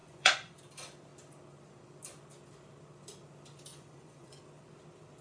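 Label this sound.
plate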